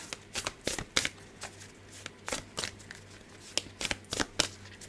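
A deck of oracle cards being shuffled by hand: a run of quick, irregular card clicks and flicks, busiest near the start and again about four seconds in.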